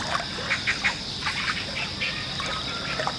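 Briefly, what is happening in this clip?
Water lapping and light knocks from a small narrow boat's hull as a person shifts his footing in it, over a steady high insect chorus.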